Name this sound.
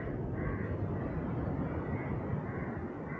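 crow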